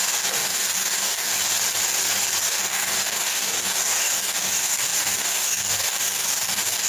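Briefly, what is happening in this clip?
Diced chicken breast sizzling steadily as it fries in oil in a nonstick frying pan, stirred with a wooden spoon, over a faint low hum.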